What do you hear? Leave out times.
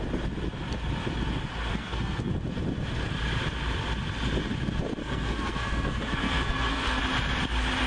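DB Class 612 diesel multiple unit running past, its diesel engines and wheels giving a loud, steady deep sound.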